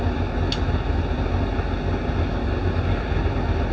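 Room tone: a steady low hum under a faint hiss, with one faint short high tick about two-thirds of a second in.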